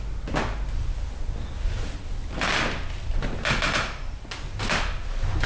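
A person shifting in bed: about five short rustles of bedding and clothing, over a low steady room hum.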